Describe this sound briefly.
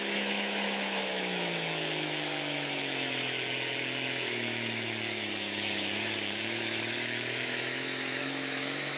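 Turbocharged diesel engine of a John Deere pulling tractor running at full power under the sled's load, its pitch sagging slowly as the pull goes on.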